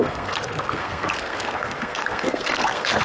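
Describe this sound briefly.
River water splashing and lapping against a drifting raft, with a few sharp knocks.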